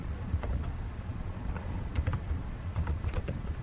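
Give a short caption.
Computer keyboard keystrokes: irregular clicks as a search query is typed letter by letter, over a faint steady low hum.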